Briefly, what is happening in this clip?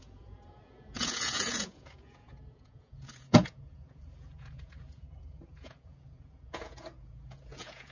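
Welder tack-welding a steel cab corner repair panel.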